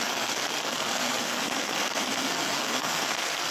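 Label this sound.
rain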